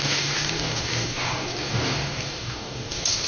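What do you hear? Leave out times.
Hot kadha (spiced herbal decoction) pouring through a plastic tea strainer into drinking glasses: a faint, steady trickle and drip of liquid.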